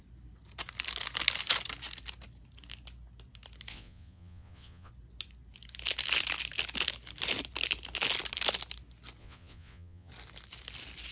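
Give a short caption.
Packaging of a Disney Doorables Mini Peek blind box being torn and crinkled by hand.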